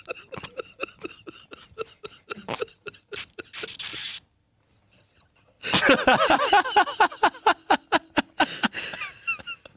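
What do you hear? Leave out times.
A man laughing while trying to hold it back: quiet, rapid breathy giggles, a short pause.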